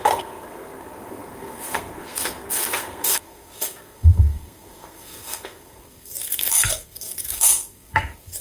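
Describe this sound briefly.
Irregular clicks and clinks of tableware: metal tongs and kitchen scissors working on grilled short ribs on a serving plate, and chopsticks against a bowl.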